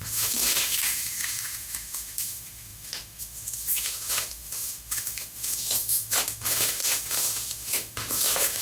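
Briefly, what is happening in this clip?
Slime mixed with foam beads being kneaded, squeezed and stretched by hand, giving off an irregular stream of crackling, clicking squishes.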